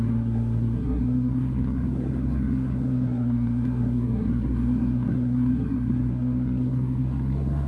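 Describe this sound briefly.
An engine runs steadily under load, towing a wakeboard rider through snow on a rope. Its pitch dips and rises a few times.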